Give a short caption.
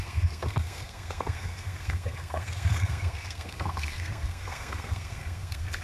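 Wind buffeting the microphone of a camera on a sea kayak's bow, with choppy waves slapping and splashing against the hull. Irregular sharper knocks and splashes come through.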